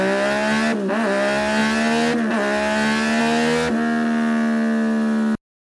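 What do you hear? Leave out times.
Yamaha MT-09's inline-three engine with an Austin Racing exhaust, run hard on a dyno. The engine note climbs and drops sharply at each gear change.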